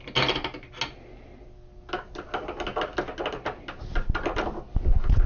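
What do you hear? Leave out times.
Single-stage reloading press being worked through its strokes to factory-crimp .416 Barrett rounds: the handle and ram clunk, and brass cartridges clink against the shell holder and the loading block in repeated clusters.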